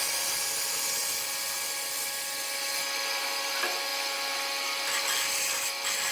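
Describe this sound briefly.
Bandsaw running with a steady hum while its blade cuts through a wooden workpiece.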